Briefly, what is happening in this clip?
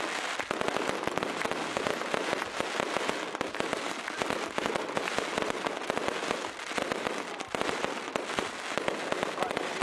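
Fireworks display: aerial shells bursting in a dense, unbroken run of bangs and crackles.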